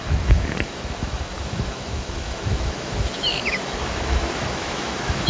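Low, uneven rumbling and knocks of handling and movement close to the microphone, with a few faint, short bird chirps.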